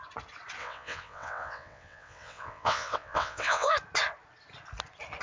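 Sandal footsteps and scuffs on concrete, with sharp clicks. A little past three and a half seconds in comes one short, high yelp that rises and falls; it may be a child or a dog.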